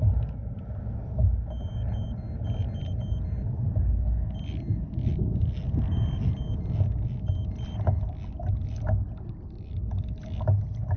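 Wind rumbling on the microphone and water washing against a fishing kayak's hull, with scattered knocks and clicks. Short, high beeping tones repeat several times in the middle.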